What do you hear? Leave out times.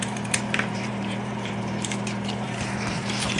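Cat chewing a crunchy Flamin' Hot Cheeto.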